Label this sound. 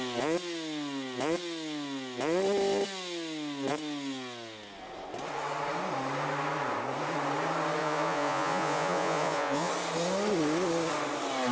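dirt bike engine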